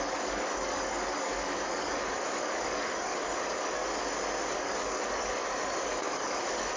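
Steady, even machine whoosh like a running fan, with a faint knock about five and a half seconds in.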